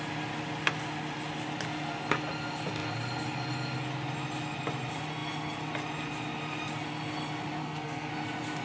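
Yakisoba noodles and cabbage being stirred and tossed in a frying pan with a utensil, over a steady mechanical hum. The utensil gives two sharp taps on the pan, about one second and two seconds in.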